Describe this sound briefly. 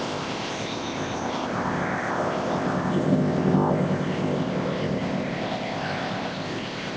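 Several Canadair CT-114 Tutor jets taxiing, their single turbojet engines running with a loud steady rush and a high whine that slides down and back up in pitch a few times.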